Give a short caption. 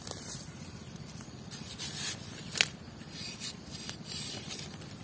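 Bamboo digging stick scraping and prodding into dry, leaf-strewn soil while digging up wild mushrooms: scattered scratches and crumbling soil.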